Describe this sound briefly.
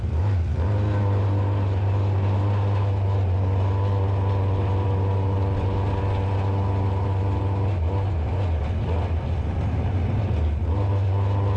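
Small two-stroke chainsaw engine with a ported muffler powering a go-kart, running at a steady part-throttle speed.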